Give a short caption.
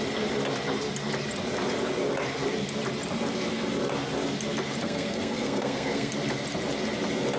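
SAS Condor soap stamper running under test after a full overhaul: a steady motor and drive hum.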